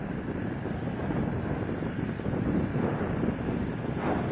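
Steady low noise of lava fountaining from an erupting volcanic fissure, mixed with wind buffeting the microphone.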